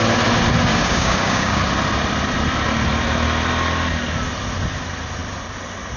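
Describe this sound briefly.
Road vehicles' engines running at low speed.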